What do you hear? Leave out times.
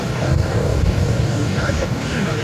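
Wind buffeting the microphone as a low, uneven rumble, with faint distant voices calling across an open field.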